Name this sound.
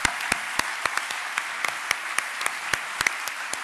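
applause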